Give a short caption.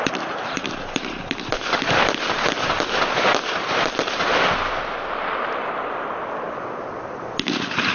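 Piromax PXC209 'Kalashnikov' 138-shot consumer fireworks battery (20/25 mm calibre) firing in rapid succession.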